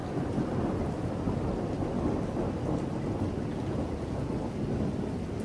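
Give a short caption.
Thunderstorm.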